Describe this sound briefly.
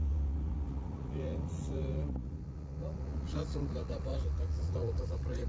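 Articulated DAB bus driving at road speed, heard from the driver's cab: steady low engine and drivetrain running with road noise and a few short knocks.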